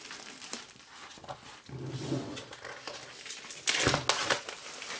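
Thin plastic shrink-wrap crinkling and tearing as it is peeled off a vinyl LP sleeve by hand, with a sharp loud crackle about four seconds in.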